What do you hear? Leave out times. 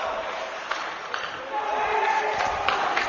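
On-ice sound of an ice hockey game in play: skates scraping, with scattered sharp clicks of sticks and puck.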